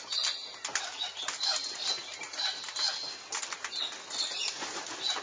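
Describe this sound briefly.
Dense, rapid crackling and rustling.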